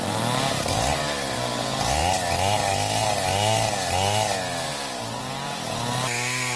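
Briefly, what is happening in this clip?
Stihl MS 070 two-stroke chainsaw running loud while cutting wood.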